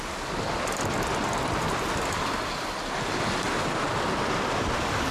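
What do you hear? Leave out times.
Sea waves surging and washing over the rocks of the shore, with wind buffeting the microphone in a steady rush.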